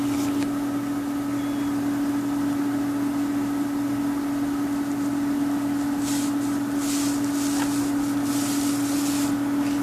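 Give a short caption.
A steady low hum throughout.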